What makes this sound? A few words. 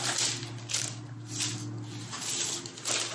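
human voice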